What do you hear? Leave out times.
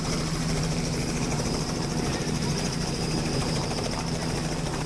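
Robinson R66 helicopter running on the ground with its main rotor turning, the Rolls-Royce RR300 turbine and rotor giving a loud, steady hum with a thin high whine above it.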